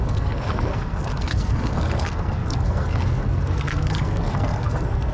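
Kayak paddling: water splashing and dripping off the paddle blade in many small irregular ticks and splashes, over a steady low rumble.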